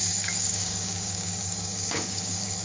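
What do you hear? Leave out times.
Pre-cooked lamb pieces with onions and peppers sizzling in a frying pan on a gas burner, stirred with a metal spoon that scrapes and taps against the pan several times, over a steady low hum.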